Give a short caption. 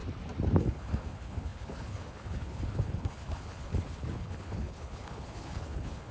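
Wind buffeting the microphone beside a choppy lake, with waves lapping. A few short knocks and thumps break through.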